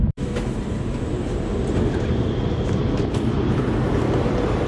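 Steady rumble and hiss of a high-speed train standing at a station platform, with a faint steady hum. The sound drops out sharply for an instant a third of a second in.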